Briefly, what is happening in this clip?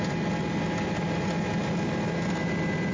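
Helicopter engine and rotor noise heard from inside the cabin in flight: a loud, steady drone with a constant whine over it.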